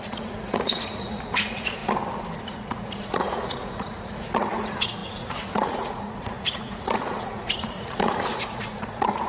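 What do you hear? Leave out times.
A long tennis rally on a hard court.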